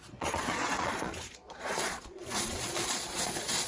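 A metal roasting tray knocks down onto a tiled worktop, twice in the first second, then aluminium foil crinkles as it is peeled back off the tray.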